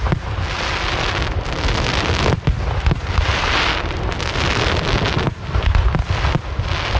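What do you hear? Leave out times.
Aerial fireworks by Lieto Carmine e Figli, shells bursting in quick succession.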